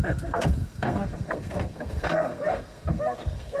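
Speech only: people talking in the background, their words not clear.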